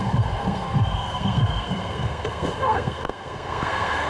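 Muffled, indistinct voices from the field over a steady ground hum. A single sharp click comes about three seconds in, and after it only a quieter steady hum remains.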